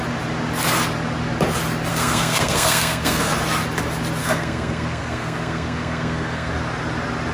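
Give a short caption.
Scattered short knocks, clicks and brief scrapes of a plastic wallpaper smoother being worked over cork wallcovering, over a steady low hum.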